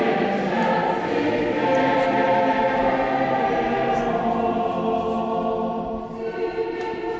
Lisboa, Igreja de Loreto Christmas
Christmas choir concert
Portugal, European Union